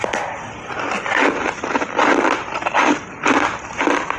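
Reshaped ice coated in matcha and milk powder being bitten and chewed close to the microphone. A quick run of sharp cracks comes first, then crunches follow every half second or so.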